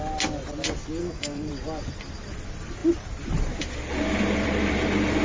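Voices talking over the steady low hum of a tour boat's engine, with the hum and voices growing denser and louder in the last second and a half.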